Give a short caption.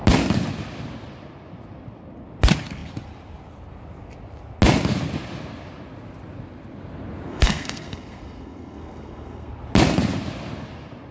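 Daytime firework shells from an 8-shot candle bursting overhead.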